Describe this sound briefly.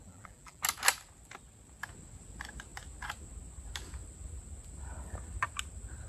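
Handling of an M1 Carbine during a magazine change.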